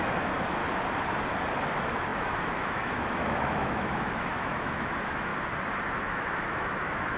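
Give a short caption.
Boeing 737's twin jet engines running as the airliner slows on the runway after landing: a steady rushing noise with faint low engine tones drifting in pitch, mixed with storm wind on the microphone.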